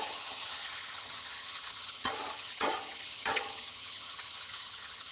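Pierogies sizzling on a hot Blackstone flat-top griddle as they are flipped. Metal spatulas scrape and clack against the steel cooking surface about four times.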